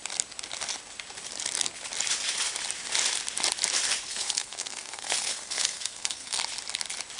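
Clear plastic packaging bag crinkling as it is handled, in uneven rustles that grow somewhat louder about one and a half seconds in.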